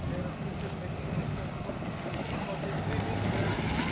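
Motorcycle engine approaching, its low steady running growing gradually louder as it comes close.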